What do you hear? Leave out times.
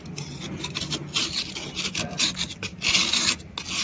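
A metal blade scraping the surface of a soft white shale stone slab in repeated strokes, with a dry rasp as flakes and powder peel away.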